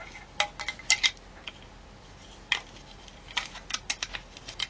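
Hard plastic toy parts clicking and tapping against each other, a scatter of short sharp clicks, as a clear plastic stair piece is fitted onto a small plastic tower of a Bandai Pretty Cure playset.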